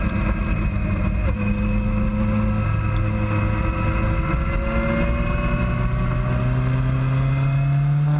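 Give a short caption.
Motorcycle engine heard from an onboard camera, running on track over steady wind rush.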